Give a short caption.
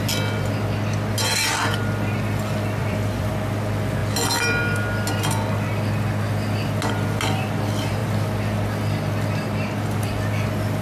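A perforated metal skimmer clinks and scrapes against a wok as it turns fritters frying in oil.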